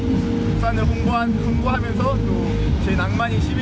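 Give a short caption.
A man speaking Korean over a loud, steady low rumble of background noise.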